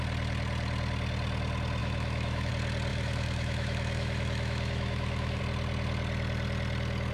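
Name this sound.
tractor engine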